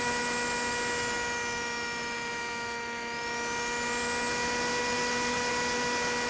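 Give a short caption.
Tek Sumo flying wing in flight, heard from its onboard camera: the Multistar Elite 2306 brushless motor and propeller running with a steady whine and wind rush.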